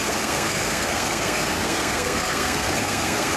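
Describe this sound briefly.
Heavy rain falling steadily on a concrete patio and pooled water, an even, unbroken hiss of downpour.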